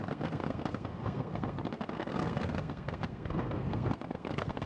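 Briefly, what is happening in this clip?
Aerial fireworks shells bursting in quick succession.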